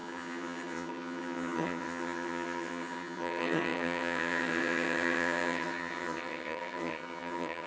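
Small electric drive motors of a wheeled Arduino line-following robot whining as it drives, the whine shifting pitch a few times, with a couple of short clicks.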